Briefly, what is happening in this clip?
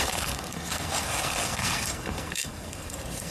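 Twigs snapping and rustling as a small wood campfire is stoked.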